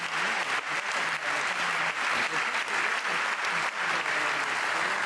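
Audience applauding: dense, steady clapping, with faint voices underneath.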